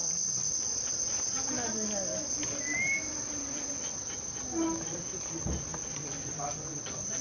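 Steady high-pitched chirring of insects, with faint voices in the background and a single knock about six seconds in.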